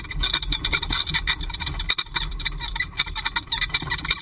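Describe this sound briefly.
Ford Bronco's engine running at low, steady revs as it crawls up a rocky off-road trail, with constant irregular rattling and knocking as the vehicle jolts over ruts and rocks.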